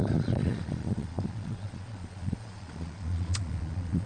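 Low rumbling wind and handling noise on the microphone, heaviest in the first second and then easing off, with one short click about three and a half seconds in.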